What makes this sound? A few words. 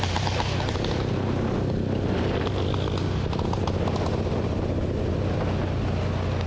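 motorcycle engine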